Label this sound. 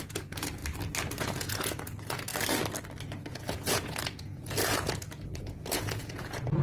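plastic wrapper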